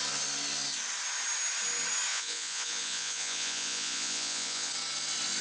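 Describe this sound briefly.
Handheld angle grinder with an abrasive disc cutting into the steel lip of an ammo can: a steady, high-pitched grinding noise over the motor's hum.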